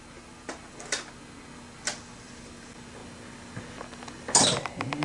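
Handling noise from bicycle handlebar parts being fitted into a hard plastic suitcase: a few light clicks and taps, then a louder scrape about four and a half seconds in.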